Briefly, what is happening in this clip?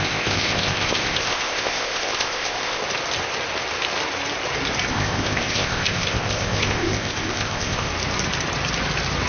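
Steady rain falling.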